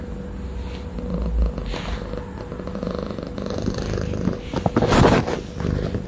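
Domestic cat purring softly, a faint low rumble. A short bump and rustle, the loudest sound, comes about five seconds in.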